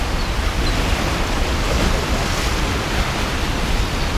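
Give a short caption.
Churning floodwater released from a dam's flood gate, a steady rushing noise, with wind buffeting the microphone as a low rumble.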